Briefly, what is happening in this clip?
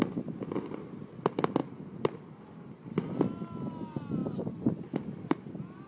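Aerial fireworks display: shells bursting in a rapid, irregular series of sharp bangs and crackles.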